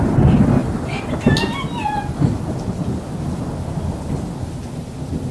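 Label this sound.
thunder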